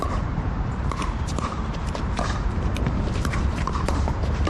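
Pickleball play: the sharp pock of paddles striking the hollow plastic ball and the ball bouncing on the court, a dozen or so hits spaced about half a second to a second apart, some louder and some fainter.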